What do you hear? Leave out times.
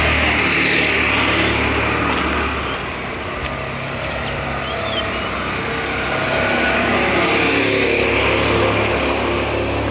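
Motor vehicles passing along the street, two of them.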